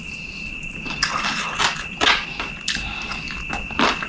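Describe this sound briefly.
Close-miked eating by hand: fingers mixing rice and curry and pulling chicken drumstick meat apart on a banana leaf, with chewing and scattered sharp clicks and crunches. A faint steady high-pitched tone sits underneath.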